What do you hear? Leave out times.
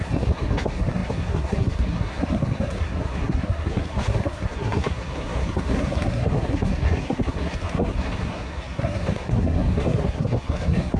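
Nilgiri Mountain Railway toy train running on its metre-gauge track: a steady rumble of the moving carriages with clickety-clack of the wheels over the rail joints.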